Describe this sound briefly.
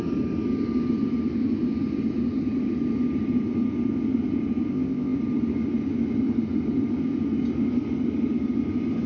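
Homemade furnace firing hot: a steady rushing roar of forced air and flame through the chamber, with a faint steady high whine on top.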